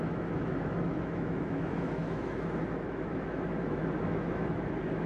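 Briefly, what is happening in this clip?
Car driving on an open road with a side window rolled down: a steady rush of wind and tyre noise over the engine's low hum.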